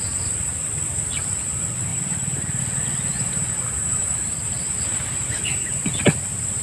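Steady high-pitched drone of insects in the grass, over a low rumble, with a brief click about six seconds in.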